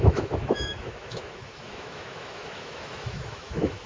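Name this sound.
wind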